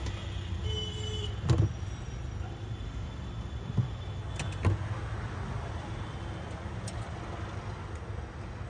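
Steady low rumble of road traffic, with a few sharp clicks scattered through it.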